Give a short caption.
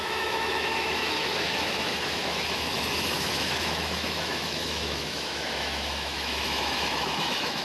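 Express train of LHB coaches, hauled by an electric locomotive, passing at high speed.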